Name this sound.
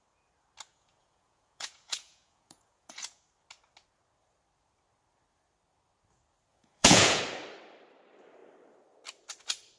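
handgun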